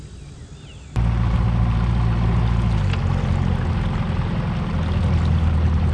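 Bass boat outboard motor running at low speed, a loud steady low hum that starts abruptly about a second in and steps down in pitch twice as it slows.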